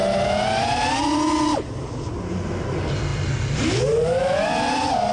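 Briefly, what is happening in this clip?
Small drone's electric motors whining, the pitch climbing with throttle.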